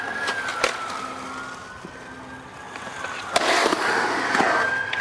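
Skateboard on concrete: a few sharp clacks and a loud rush of wheels rolling from about the middle, over a siren wailing slowly up and down.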